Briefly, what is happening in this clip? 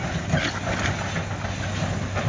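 Komatsu D85EX bulldozer's diesel engine working under load, with heavy clanking and scraping of tracks and blade against rock and earth.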